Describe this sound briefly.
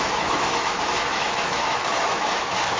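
Vintage tinplate 0 gauge toy train running on tinplate track: a steady metallic rattle of wheels and coaches.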